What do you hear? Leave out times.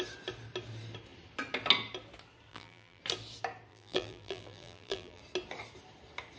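Wooden rolling pin rolling out puran poli dough.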